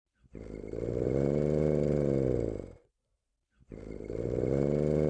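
Wolf growling twice, two long, rough growls of about two and a half seconds each, each rising and then falling in pitch, with a short pause between them.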